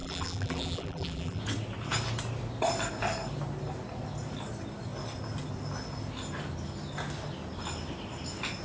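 Labrador puppies playing with toys on a concrete floor: scattered sharp clicks and knocks from a hard plastic treat ball and their toenails, the loudest knock a little under three seconds in.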